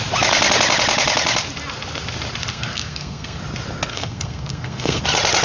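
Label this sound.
airsoft gun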